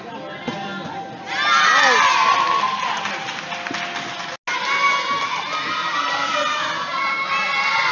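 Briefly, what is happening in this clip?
A group of young girls cheering and shouting together, many high voices overlapping.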